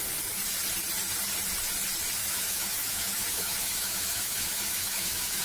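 Diced chicken breast sizzling steadily in hot oil in a nonstick frying pan, the meat now cooked through.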